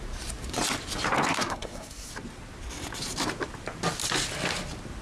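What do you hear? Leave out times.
Cardboard box and plastic packaging rustling and crinkling as toy parts in plastic bags are handled and pulled out, in several irregular bursts.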